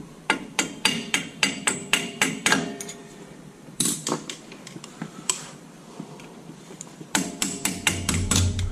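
A ball-peen hammer tapping metal on metal, driving a cotter pin into the quick hitch's pin: a quick run of about ten light taps, a few single taps, then another quick run near the end.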